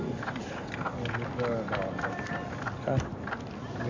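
Several voices of players and people around the pitch calling out, with several sharp knocks scattered among them, inside a large indoor football hall.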